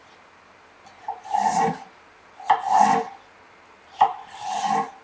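Kitchen knife slicing an English cucumber lengthwise on a wooden cutting board: three separate cuts, each lasting about half a second, about a second and a half apart.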